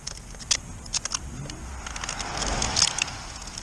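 Light metallic clicks and ticks of hand tools against the rocker arms of a Caterpillar 3116 diesel's valve train during a valve lash adjustment. A brief rush of noise swells and fades near the end.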